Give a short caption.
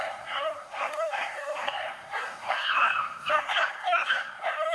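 A pack of hounds baying on a hare's scent track, many voices overlapping and growing louder.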